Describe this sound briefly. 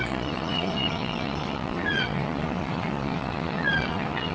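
Birds calling.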